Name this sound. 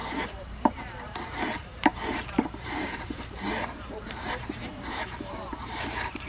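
spokeshave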